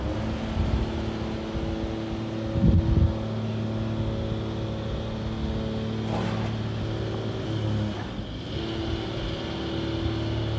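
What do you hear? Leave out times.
Volvo truck's diesel engine running steadily, its tone shifting in level a few times.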